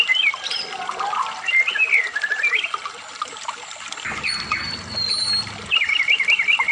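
Medan-type white-rumped shama (murai batu) singing: varied warbling phrases of rising and falling notes, a held high whistle around the middle, then a fast run of repeated notes, about six a second, near the end.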